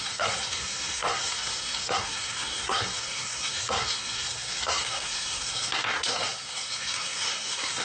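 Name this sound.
kitchen knife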